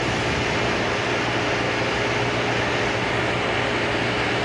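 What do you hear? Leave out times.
Steady, loud industrial roar of the aluminium holding furnace and its plant machinery, with a constant low hum running through it.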